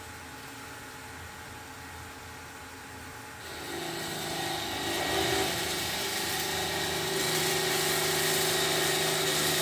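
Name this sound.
band saw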